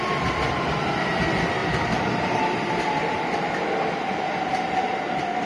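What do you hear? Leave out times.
Shin-Keisei N800-series electric train passing close by, its wheels rumbling and clacking over the rail joints, with a whine that slowly falls in pitch.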